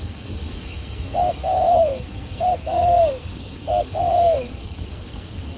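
Spotted dove cooing: three phrases a little over a second apart, each a quick double note followed by a longer coo that falls in pitch.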